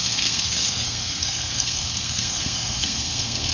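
Garden hose spray nozzle spraying water onto a dog's wet coat: a steady hiss that comes on suddenly at the start.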